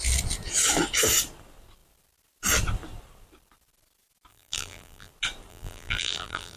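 Close-up mouth sounds of eating stir-fried flat rice noodles: a slurp as a mouthful goes in, then wet chewing and lip smacks in short bursts.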